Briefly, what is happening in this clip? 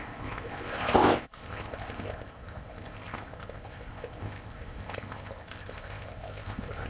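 Small waves lapping and washing against shore rocks, a soft, even watery hiss.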